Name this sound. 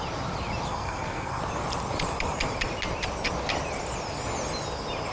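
donkey hooves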